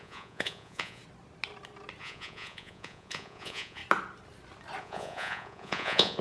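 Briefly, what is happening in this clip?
Hands handling a Chromecast's plastic power adapter and USB cable.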